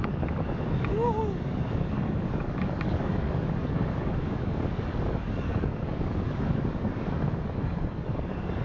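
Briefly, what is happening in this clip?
Loud, steady wind rush buffeting the microphone of a camera mounted on a hang glider in flight.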